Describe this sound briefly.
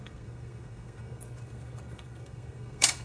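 Scattered light clicks and taps of tools and small engine parts being handled.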